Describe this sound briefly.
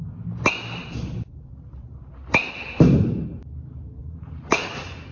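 A baseball bat hitting balls off a batting tee.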